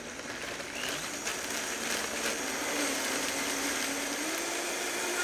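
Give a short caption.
Countertop blender running, pureeing a spinach-and-almond romesco sauce.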